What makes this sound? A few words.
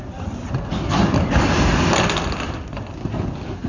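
cordless drill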